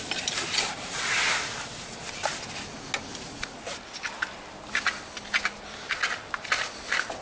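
Hoof knife paring a horse's hoof: a run of short, irregular scraping clicks that come thicker in the second half.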